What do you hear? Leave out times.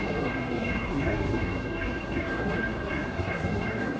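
CN double-stack intermodal container train rolling steadily past, its wheels rumbling and clattering over the rail joints. Over it, the level-crossing warning bell rings continuously.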